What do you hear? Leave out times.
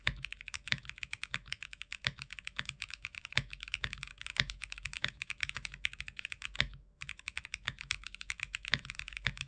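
Fast continuous typing on a Luminkey65 65% custom mechanical keyboard with lubed and filmed Cotton Candy tactile switches, a PC plate, plate foam and GMK keycaps.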